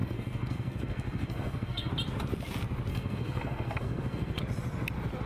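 Motorcycle engine running steadily while riding along, with wind and road noise over it.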